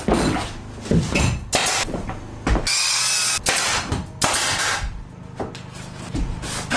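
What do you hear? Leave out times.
Pneumatic brad nailer firing in quick shots as wall boards are nailed up, mixed with knocks of the boards being handled.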